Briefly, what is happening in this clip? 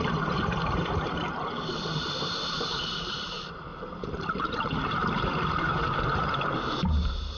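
Scuba diver's breathing heard through the camera underwater.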